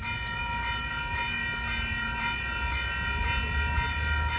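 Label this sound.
train horn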